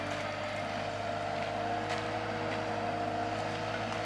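Compact wheel loader's engine running steadily with a held, even whine over its hum while the forks carry a load.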